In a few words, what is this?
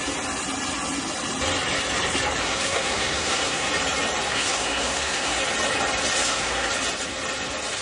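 garden hose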